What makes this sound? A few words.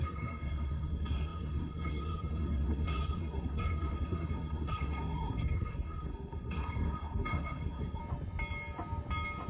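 steam locomotive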